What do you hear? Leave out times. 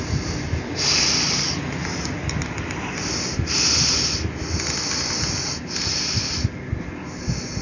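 Sharp split air conditioner's indoor blower running, its airflow buffeting the microphone as a rough, gusty rumble.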